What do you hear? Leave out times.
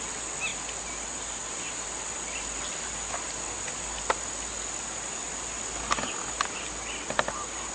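Steady high-pitched chorus of swamp insects, a continuous shrill drone with no breaks, with a few faint clicks scattered through it.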